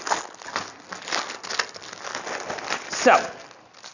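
A plastic-wrapped pack of polypropylene button envelopes being opened and the thin plastic envelopes pulled out, giving a string of irregular crinkles and rustles.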